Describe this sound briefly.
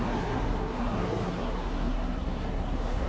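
Road traffic on a busy city street: passing vehicles make a steady low rumble.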